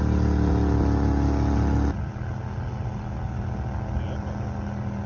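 Gatortail GTR40XD surface-drive mud motor with a Voodoo exhaust running steadily at high revs while pushing through thick vegetation. Nearly two seconds in, the sound drops suddenly to a quieter, steady engine sound that continues to the end.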